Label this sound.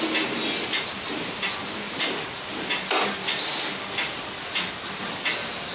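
ticking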